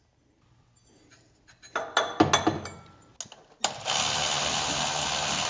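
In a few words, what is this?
cordless ratchet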